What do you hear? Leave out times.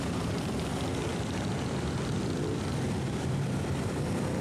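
A steady stream of large cruiser and touring motorcycles rumbling past at parade speed. Individual bikes' engine notes rise and fall in pitch as they go by and shift gears.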